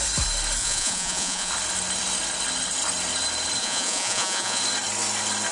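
Freshly roasted coffee beans rattling in a Hottop roaster's perforated cooling tray as the stirring arm sweeps them around with the cooling fan running: a steady, dense rattling hiss right after the beans are dropped from the drum.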